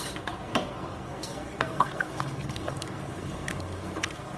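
Liquid sloshing and dripping in a pressure cooker full of watery rice and mutton masala as a ladle stirs it, with scattered light clicks of the ladle against the pot.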